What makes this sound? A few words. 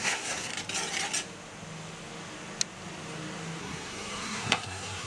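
spoon stirring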